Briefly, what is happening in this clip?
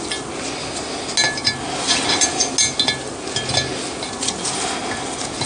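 Scattered light metallic clicks and clinks of a thread tap and its wrench being worked back and forth in a cylinder head's bolt hole, cutting the thread for a Helicoil insert, with the tap a little tight.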